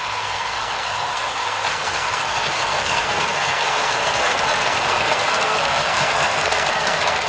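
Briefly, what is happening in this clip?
Model train (a modified BlueBrixx Union Pacific Big Boy locomotive hauling freight wagons) running on plastic brick-built track.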